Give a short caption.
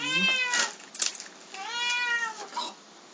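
Bengal cat meowing insistently while begging for treats.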